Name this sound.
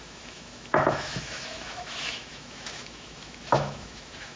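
canvas frame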